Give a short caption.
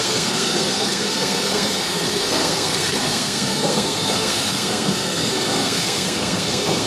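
Steam tank locomotives hissing steadily at close range.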